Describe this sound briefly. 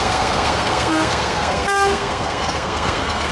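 Diesel locomotive running under load.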